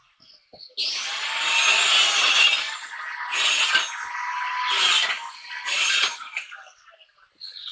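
Handheld power saw cutting through pallet wood: one long cut of about two and a half seconds starting about half a second in, with a steady motor whine, then three short bursts of cutting.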